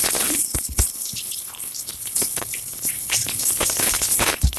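Sliced onions dropped into hot tempering oil sizzle, loud at first and settling after about half a second into a steady sizzle with many sharp crackles.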